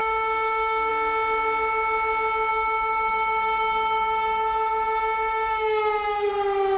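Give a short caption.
Civil defence air raid siren wailing.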